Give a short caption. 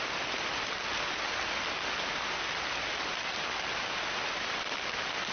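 Light drizzle falling steadily in an even hiss.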